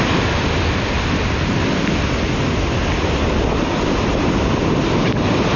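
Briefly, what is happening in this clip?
Waves breaking on the shore in a heavy storm swell, with wind rumbling on the microphone, steady throughout.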